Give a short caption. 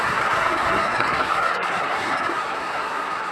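Heavy storm rain pelting down on a corrugated metal roof, with gusting wind.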